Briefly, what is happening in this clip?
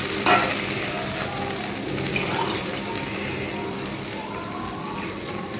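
Chopped onion sizzling gently in oil in a kadai, with mustard and cumin seeds from the tempering, slowly growing quieter.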